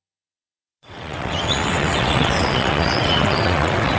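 Dead silence for about a second, then faint outdoor ambience fades in: a soft low rumble with a few faint, thin bird calls.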